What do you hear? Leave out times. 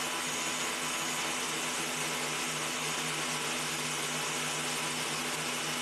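Electric stand mixer running steadily, whipping marshmallow (zefir) mass: a constant motor hum with a whir over it.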